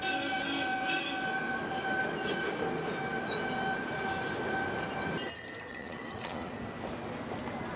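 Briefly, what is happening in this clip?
City street traffic heard through a camcorder microphone: a steady background noise of vehicles.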